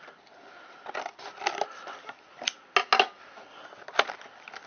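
Scissors snipping through the cardboard top of a trading-card box, then the box being handled, giving a run of separate sharp clicks and snips.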